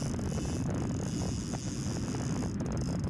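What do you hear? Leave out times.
Steady low rumble of wind buffeting the microphone, with the noise of a running boat underneath.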